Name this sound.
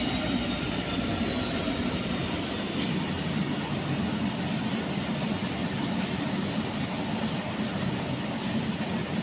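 freight train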